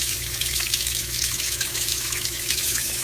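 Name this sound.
faucet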